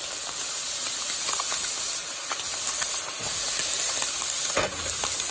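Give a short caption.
Crumbled tofu and onions sizzling steadily in a hot skillet while being stirred with a plastic spatula, with a few sharp knocks of the spatula against the pan.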